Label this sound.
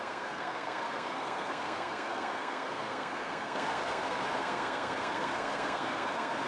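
rain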